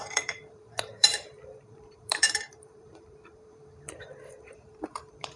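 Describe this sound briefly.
Close-up chewing and mouth sounds of someone eating rice and chili dip, with scattered sharp crunches.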